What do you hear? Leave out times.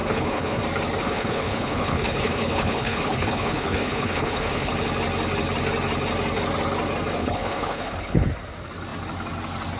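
2018 Nissan Titan V8 engine idling warm with the climate control, and so the AC compressor, switched off. Only a faint knock remains, which the owner suspects comes from a compressor clutch or accessory pulley rather than from inside the engine.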